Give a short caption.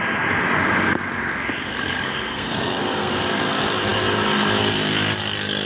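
Road traffic.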